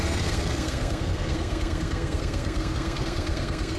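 Bajaj motorcycle engine idling, a steady low rumble.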